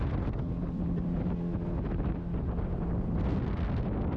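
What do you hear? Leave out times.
Motorboat running at speed, its engine holding a steady low tone, with heavy wind buffeting the microphone and water rushing past the hull.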